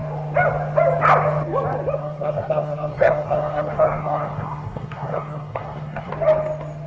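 A pack of scent hounds baying on a chase: many short, overlapping barks and yelps, several a second. This is the hounds giving tongue, the sign that they are on game.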